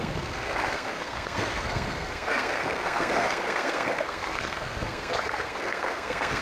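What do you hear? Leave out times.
Wind buffeting the microphone in uneven gusts over the rushing flow of the river.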